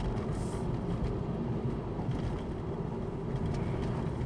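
Tyre and road noise inside a moving car's cabin: a steady, loud rumble from driving on coarse, uneven asphalt.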